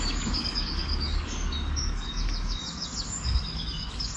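Several songbirds singing: high whistled notes and chirps, with a quick trill of falling notes about halfway through, over a low steady rumble.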